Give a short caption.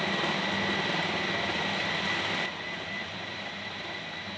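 Bosch food processor motor running at speed, chopping a full bowl of raw meat and vegetables, with a steady high whine over the churning.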